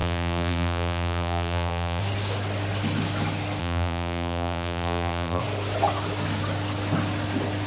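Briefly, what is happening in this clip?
Saltwater reef aquarium's water circulation running: a steady wash of moving water over a constant low hum, with a few faint ticks.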